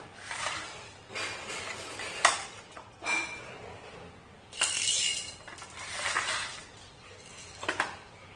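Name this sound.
plastic toy pieces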